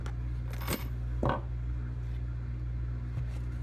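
Two brief clinks of small metal hardware being handled, about a second and one and a half seconds in, as a jump ring is closed with pliers and the purse's metal chain is moved. A steady low hum runs underneath.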